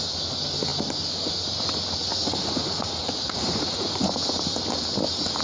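Footsteps on a forest trail, with scattered small snaps and clicks of twigs and leaf litter underfoot, over a steady high-pitched insect chorus.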